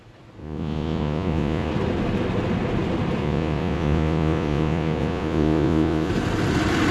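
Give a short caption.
Automatic car wash spraying water and running its machinery over the car, heard from inside the cabin.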